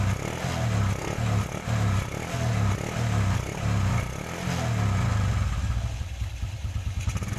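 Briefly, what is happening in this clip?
A Motorstar X110's 110cc single-cylinder four-stroke engine runs just after starting, freshly tuned up with its valve clearances reset.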